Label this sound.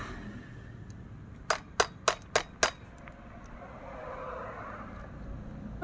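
hand tools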